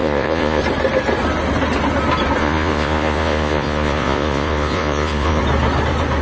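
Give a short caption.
Heavy diesel construction machinery running steadily under load, with a deep low engine hum.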